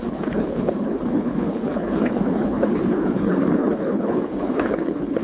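Steady low rumble of outdoor vehicle traffic, with a few faint short clicks over it.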